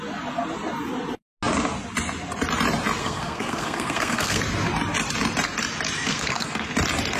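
Electrical fire in ceiling wiring, crackling irregularly over a steady rushing noise. The sound cuts out completely for a moment about a second in, then the crackling grows denser.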